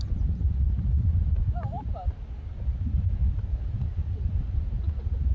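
Wind buffeting the microphone: a low, uneven rumble throughout, with a short murmur of a voice about one and a half seconds in.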